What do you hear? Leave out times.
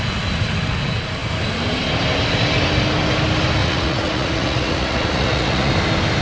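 Boeing 777-300ER's GE90 turbofans on landing.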